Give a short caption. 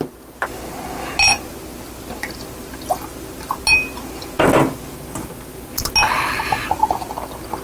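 Sharp clinks of a glass beer bottle and a drinking glass knocking together.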